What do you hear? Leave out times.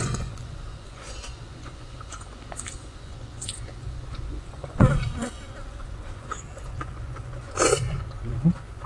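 Hand-eating of boiled vegetables: chewing and small clicks.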